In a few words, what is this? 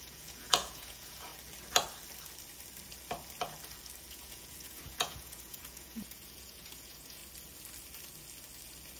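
knife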